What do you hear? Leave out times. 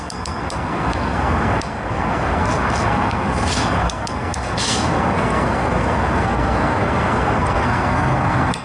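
Click-type ratcheting torque wrench being worked back and forth on an oil filter cap, giving scattered short ratchet clicks over a steady hiss.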